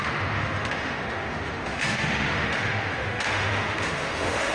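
Two sharp knocks from ice hockey play echo through the rink, one about two seconds in and another a second and a half later, over steady arena noise.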